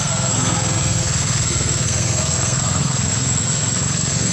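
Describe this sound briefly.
Vehicle engines from road traffic.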